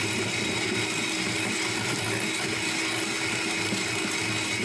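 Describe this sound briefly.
Electric hand mixer running steadily, its beaters whisking egg yolks and sugar in a stainless steel bowl.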